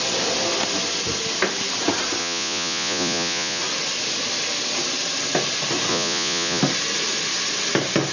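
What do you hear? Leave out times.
Steady hiss of food cooking in pots on a stovetop.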